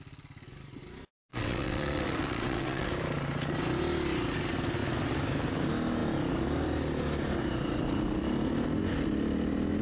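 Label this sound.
dirt bike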